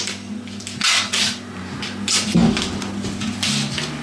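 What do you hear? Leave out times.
Rustling and scuffing from hands handling a puppy on a towel-covered grooming table.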